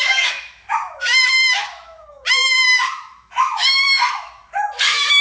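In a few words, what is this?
cockatoo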